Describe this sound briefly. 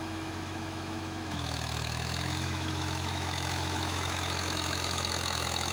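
Swaraj 855 tractor's three-cylinder diesel engine running under load while it drives a rotavator through a flooded paddy to puddle it. The engine note dips and recovers several times, with a steady rushing noise above it.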